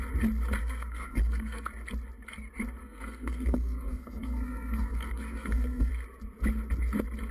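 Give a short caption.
Wind rushing over a moving camera's microphone as a deep steady rumble, with constant clattering and knocks from riding fast down a rough dirt forest trail.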